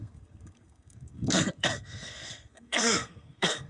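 A man coughing in two bouts: two hard coughs about one and a half seconds in, then two more around three seconds in, with a breath between.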